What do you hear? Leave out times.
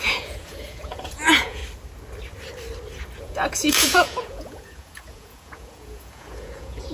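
A long-handled digging tool being driven into a pond's silt bed under shallow water, with splashing and sloshing: the bottom is compacted hard.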